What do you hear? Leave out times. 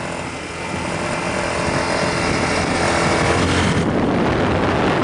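Motorcycle engine running steadily under way.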